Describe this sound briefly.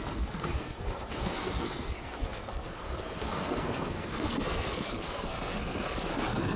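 Wind buffeting the microphone over the wash of sea waves.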